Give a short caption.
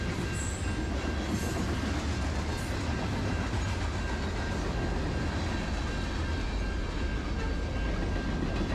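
Freight cars of a long mixed freight train rolling past: a steady rumble with the clickety-clack of steel wheels over the rail joints, and a thin steady high tone running under it.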